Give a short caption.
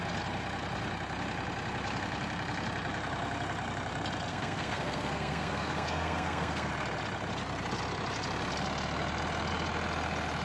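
Tractor diesel engine running steadily under load while pulling a rotavator, on a test pass to check the load and for leaks.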